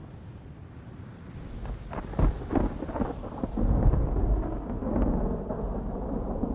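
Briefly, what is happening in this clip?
Thunder over rain.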